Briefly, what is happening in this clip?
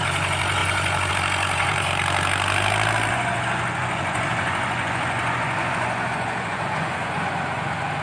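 Ford 6640 tractor's diesel engine running with a loud exhaust while it pushes soil with its front blade.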